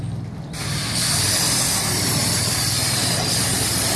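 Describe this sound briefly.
High-pressure water jet from a pressure cleaner hissing as it blasts paving, over the steady low hum of the machine's engine.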